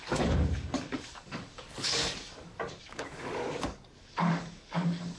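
A wooden room door being opened and shut, with a heavy thud about half a second in and a couple of sharp clicks later.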